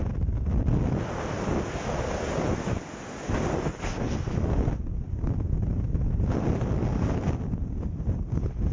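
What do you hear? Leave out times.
Freefall wind rushing and buffeting over a helmet camera's microphone, a loud steady rumble.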